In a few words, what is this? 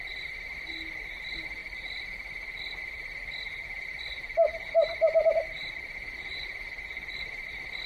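owl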